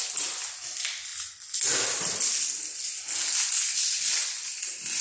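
Crackly rustling as small parts are handled in the hands alongside a screwdriver, with a sharp click about one and a half seconds in.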